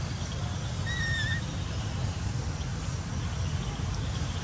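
A single short, high-pitched call about a second in, clear and slightly wavering, from an animal. It sounds over a steady low rumble.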